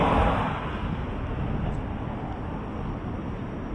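A car passing close by on the road. Its tyre and engine noise peaks in the first half second, then fades into a steady background of traffic noise.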